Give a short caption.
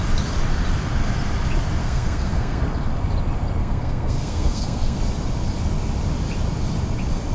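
Steady low rumble of outdoor background noise, with a few faint high chirps.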